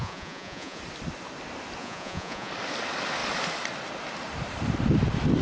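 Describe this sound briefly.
Small surf washing onto a sandy beach, with wind buffeting the microphone.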